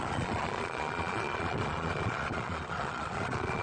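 Motorcycle engine running steadily while riding along the road, with wind rumbling on the microphone.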